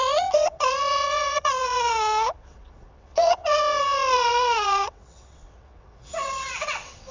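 Infant crying: three long cries of one to two seconds each, then a shorter, fainter cry near the end.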